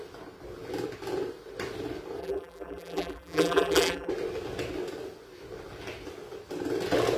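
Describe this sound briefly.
Hand-cranked food mill turning.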